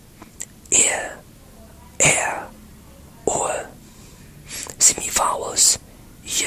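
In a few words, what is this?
whispering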